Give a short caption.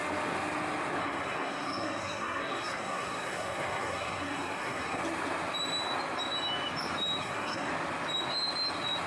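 Steel screeching and squealing as a Verachtert VT 60 scrap shear on a Hitachi ZX 870LCH-5 demolition excavator grips and cuts a steel column, with a few sharp cracks, over the steady run of the excavator's diesel engine.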